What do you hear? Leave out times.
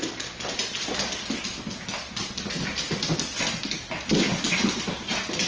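Small dogs' claws clicking and scrabbling on a hardwood floor as they tussle over a stuffed toy: a quick, uneven patter of taps.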